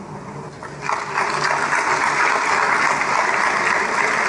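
A large congregation clapping its hands in applause, starting about a second in.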